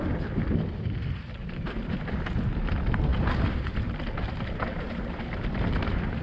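Mountain bike riding fast down a rocky dirt singletrack: tyres crunching over stones and the bike rattling with many small knocks, over a constant low rumble.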